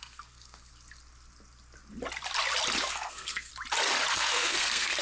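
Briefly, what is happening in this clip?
Cold water sloshing and splashing in a cold-plunge tub as a man dunks his head under.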